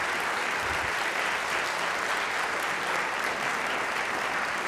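A large theatre audience applauding, with steady, sustained clapping.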